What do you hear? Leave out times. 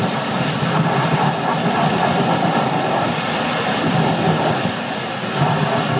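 US Jetter 18 gpm high-pressure sewer jetter running steadily while its Warthog root-cutter nozzle works inside a sewer pipe, water gushing and churning out of the pipe opening. A continuous, even machine-and-water noise.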